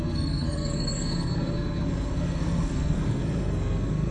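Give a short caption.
Motors and propellers of a Blade 250 racing quadcopter, heard from its own onboard camera, buzzing loudly and steadily in flight, the pitch drifting up and down a little with the throttle.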